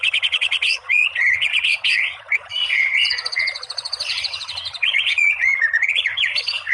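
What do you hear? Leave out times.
White-rumped shama (murai batu) singing: varied whistled phrases broken by long, fast buzzing trills, the rapid-fire 'tembakan' bursts, over a steady hiss.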